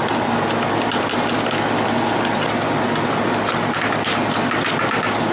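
Small brush scrubbing and scraping debris out of the plastic case of a vintage JR radio control transmitter: a run of short scratchy clicks, thickest about three and a half to four and a half seconds in, over a steady background hum.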